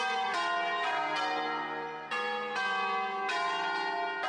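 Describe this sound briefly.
A peal of five rope-rung church bells tuned in E-flat, swinging on wheels and striking in quick succession.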